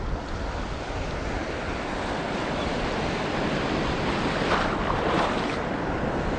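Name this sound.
ocean waves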